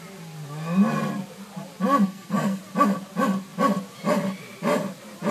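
Jaguar calling: one longer rising grunt about a second in, then a regular run of short hoarse grunts about two a second, the jaguar's sawing call.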